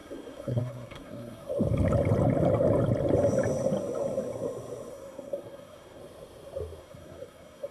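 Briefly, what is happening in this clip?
A scuba diver breathing through a regulator underwater.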